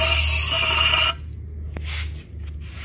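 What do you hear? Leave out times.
Aerosol solvent cleaner sprayed through a straw into the oil galleries of an L134 engine block, flushing out dirt.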